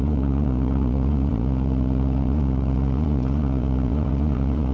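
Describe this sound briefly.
Heavy diesel truck engine running with no mufflers while the truck moves a trailer at low speed.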